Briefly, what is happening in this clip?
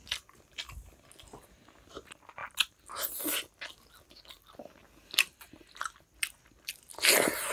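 A person eating by hand, chewing and biting food.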